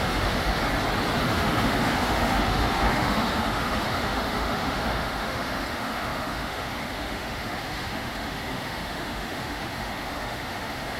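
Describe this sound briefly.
Steady rushing of stream water spilling over a low weir, with rain falling.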